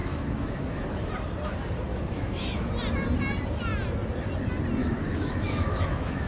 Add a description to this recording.
In the park, Rode NT4+Zoom H4n